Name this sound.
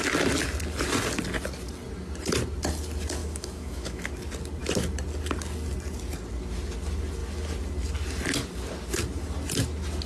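slime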